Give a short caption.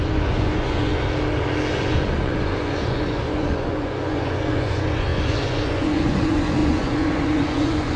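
Steady hum of a multirotor drone's motors and propellers.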